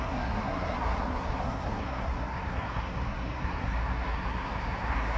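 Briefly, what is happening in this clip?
Sportbike riding at speed: steady wind rush and rumble on the on-board microphone with the engine running, even and unbroken, with a faint steady whine.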